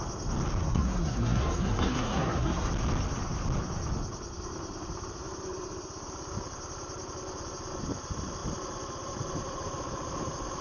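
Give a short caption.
Wind rumbling on the microphone over a steady high-pitched drone.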